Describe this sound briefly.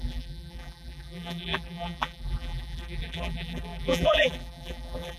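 Distant voices of cricket players calling across an open field.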